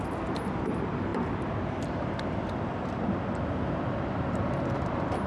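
Steady traffic noise from a nearby freeway, with a few light metal clinks from a dog's collar tags.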